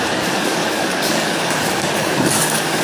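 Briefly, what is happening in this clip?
Steady room hiss with a few faint crackles of crisp chips being chewed and picked up from steel plates.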